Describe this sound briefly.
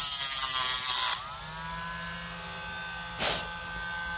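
Dremel rotary tool with a small cutoff wheel grinding into a screw head on a Chinese PZ27 carburetor, with a loud, wavering, hissy grinding.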